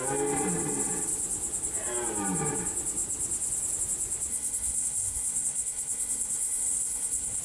Lokovec, Čepovan, Slovenija - two deers